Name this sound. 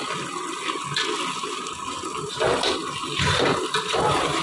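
stirring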